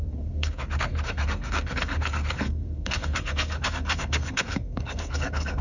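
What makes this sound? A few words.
scratch-off ticket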